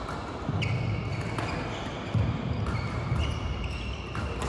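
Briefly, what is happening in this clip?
Badminton play on several courts at once: rackets striking shuttlecocks in sharp pops, shoes squeaking on the court mats and feet thudding on the floor, in an echoing hall.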